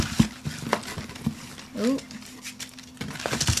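Boxed snacks being packed into a cardboard box: a few light knocks as packages are set in, then rustling of cardboard and packaging near the end.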